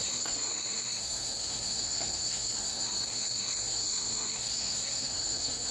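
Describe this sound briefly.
Forest insects droning steadily at a high pitch.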